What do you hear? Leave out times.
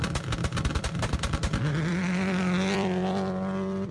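Rally car accelerating hard away from the stage start.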